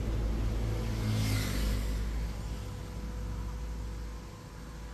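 A motor vehicle going by: a low engine-and-road rumble that swells about a second in and fades away near the end.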